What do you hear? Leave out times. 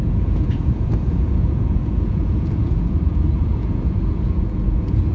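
Cabin noise of an Airbus A320-200 on final approach: a steady, loud rumble of engines and airflow with a faint steady whine.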